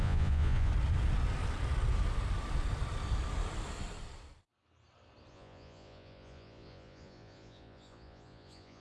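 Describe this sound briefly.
Electric train running on an elevated track with a deep rumble and a motor whine that climbs in pitch as it gathers speed.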